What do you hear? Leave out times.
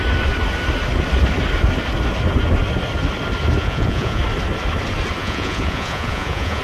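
A motor vehicle on the move: steady engine rumble and road noise, with a thin whine that slowly falls in pitch and later rises again.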